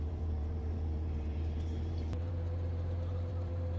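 Steady low drone of a UAZ Patriot under way, heard inside the cabin, with a thin steady whine over it. A little over two seconds in the drone shifts abruptly with a click, and the whine steps slightly higher.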